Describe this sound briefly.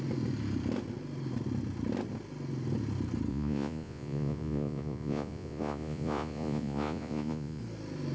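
Kawasaki W800's air-cooled parallel-twin engine revved in repeated throttle blips through its stock peashooter-style muffler with a new custom-cut tip, the pitch rising and falling several times. Sharp pops and crackles sound in between as the revs drop: the backfiring that the builder says a W800 always has to some degree.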